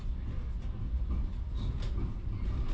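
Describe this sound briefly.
Streetcar riding along its rails, heard from inside.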